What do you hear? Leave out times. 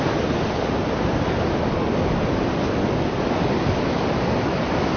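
Sea surf breaking and washing over shoreline rocks, with wind rumbling on the microphone.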